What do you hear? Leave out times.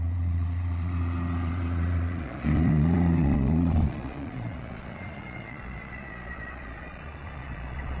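Heavy diesel truck engine running low and steady.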